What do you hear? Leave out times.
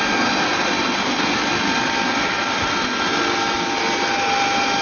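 Portable chainsaw mill running steadily, its chain sawing through wood.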